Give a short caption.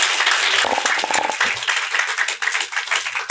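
Audience applauding.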